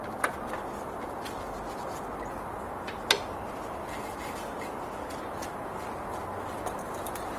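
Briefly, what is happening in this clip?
A few small clicks and taps as a car door speaker is handled and seated in its mount in the door, over a steady background hiss.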